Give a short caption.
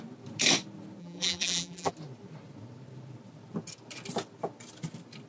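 Irregular sharp clicks and light metallic clatters from small soldering tools and wire being handled and set down around a circuit board.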